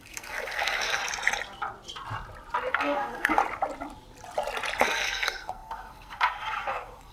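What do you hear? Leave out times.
Milk being stirred and swirled by hand in a terracotta pot.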